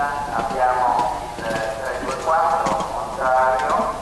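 A horse's hoofbeats on a sand arena as it lands over a jump and canters away, a few dull knocks, with a voice talking loudly over it.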